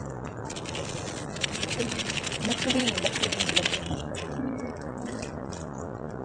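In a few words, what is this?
campfire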